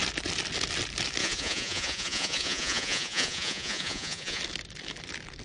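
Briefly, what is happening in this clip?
Plastic noodle packet crinkling as it is handled and opened.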